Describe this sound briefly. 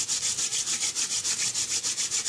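Hand-drill spindle twirled between the palms and grinding into a goldenrod gall hearth: a fast, rhythmic, hissing friction noise, made to build hot dust for a fire-by-friction ember.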